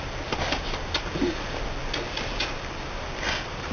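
Light scattered clicks and soft rustling from chihuahua puppies scrambling about on a blanket among their toys, with about half a dozen sharp ticks and a soft swish near the end.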